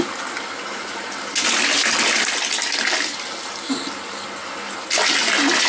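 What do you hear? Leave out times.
Bathwater running and splashing in a bathtub as a dog is scrubbed and rinsed by hand.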